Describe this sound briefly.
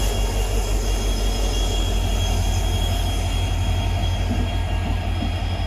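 WDP4D diesel locomotive with its EMD two-stroke engine running at low speed while moving a rake of ICF coaches, giving a deep pulsing throb. Over it the coach wheels squeal on the rails in thin, wavering high tones.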